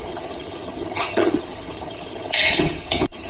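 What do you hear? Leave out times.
Melted ghee poured into a pot of simmering sweet pongal, with a faint steady bubbling hiss.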